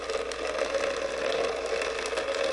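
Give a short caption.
Electric rotary blade cutting machine running steadily as it cuts soles from a sheet of natural crepe rubber.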